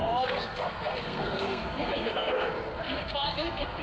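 Voices and laughter of players and onlookers at an outdoor softball field, with scattered calls across the diamond and a few faint knocks.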